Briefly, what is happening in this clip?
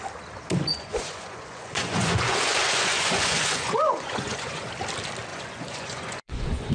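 Water splashing in a swimming pool.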